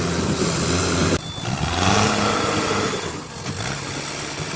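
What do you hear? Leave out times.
Mahindra backhoe loader's diesel engine working as the machine pushes loose soil with its front bucket, its speed rising and falling again and again as the throttle is worked.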